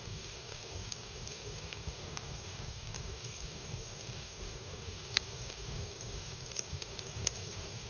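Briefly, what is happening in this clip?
Wood campfire crackling, with sharp pops scattered through it over a low, steady rumble.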